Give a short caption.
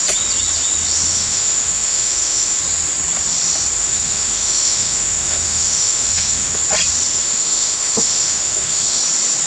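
A steady, high-pitched chorus of insects, with a few faint clicks of the air rifle being handled as its muzzle compensator is taken off.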